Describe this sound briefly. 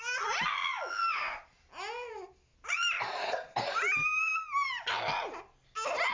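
A baby laughing and squealing in short high-pitched bursts, one after another, the pitch sliding up and down.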